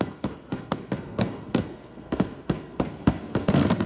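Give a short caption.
Fireworks display.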